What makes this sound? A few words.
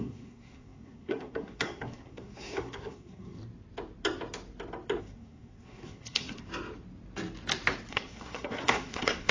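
screwdriver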